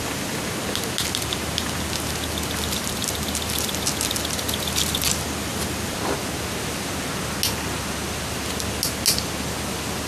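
Small plastic vial handled with a few sharp clicks, then a light patter of tiny glitter and sprinkles falling into a glass bowl for a few seconds. Near the end, several sharp clicks as a plastic eyeshadow compact is snapped open.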